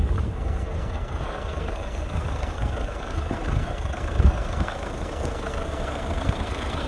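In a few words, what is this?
car engine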